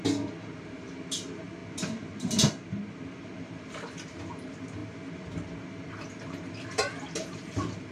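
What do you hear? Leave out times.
Scattered clinks and clatters of dishes and metal kitchenware being handled.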